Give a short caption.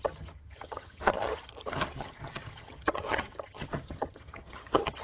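A catch of small fish flapping and splashing in a plastic tub of shallow water as a cast net is shaken out over it, making many irregular wet slaps and splashes.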